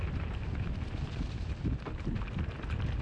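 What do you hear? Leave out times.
Wind buffeting a helmet-mounted microphone during a fast mountain-bike descent, over the steady rumble of a steel hardtail's tyres rolling on a dirt trail strewn with dry fallen leaves. The noise is continuous.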